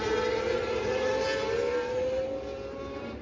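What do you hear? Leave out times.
Several small winged sprint cars racing on a dirt oval, their engines held at high revs in a steady high-pitched drone that slowly rises in pitch.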